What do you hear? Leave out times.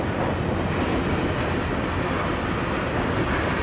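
Freight train of flatcars loaded with trash containers rolling past: a steady rumble of wheels on rail with clickety-clack over the rail joints.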